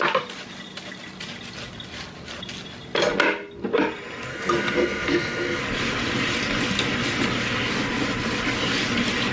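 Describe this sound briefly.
Knife and kitchenware clattering in a stainless-steel sink.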